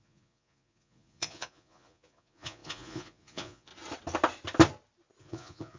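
Handling noise from an angle grinder's plastic housing and switch being fitted and moved on a workbench: a click, then a run of knocks and rattles, the loudest a knock near the end, followed by a few soft clicks.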